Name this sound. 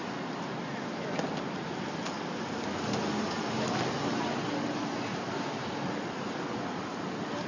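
street ambience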